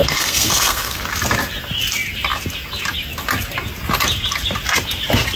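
A handful of sharp, irregularly spaced clicks and knocks from hands working at a small motorcycle's engine.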